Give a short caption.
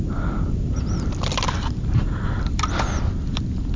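Handling noise: sporadic light clicks and taps over a low steady rumble, as a small, just-caught speckled trout and its lure are handled.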